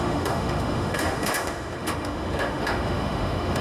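Scattered light clicks and ticks, irregularly spaced, over a low steady machinery hum.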